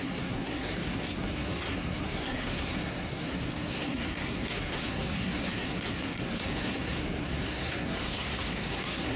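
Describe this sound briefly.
Crumpled brown paper of a hand-held puppet rustling and crackling as puppeteers move its head, arms and legs: a steady stream of small, dense crackles.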